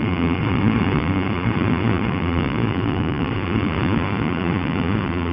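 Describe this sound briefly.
Motorcycle riding at road speed as picked up by a helmet-mounted camera: steady wind and road rush with the engine's low hum underneath.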